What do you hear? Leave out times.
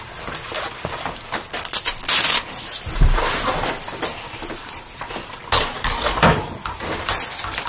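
Wire guinea pig cage panels being handled and parts snapped onto them: irregular clicks, rattles and knocks of metal wire and plastic.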